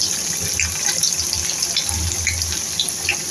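Oil sizzling steadily around sabudana vadas shallow-frying in a pan on a low flame, with scattered small pops and crackles.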